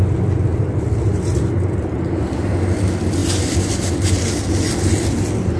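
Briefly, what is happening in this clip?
Steady low background rumble and hum, with faint higher hiss now and then.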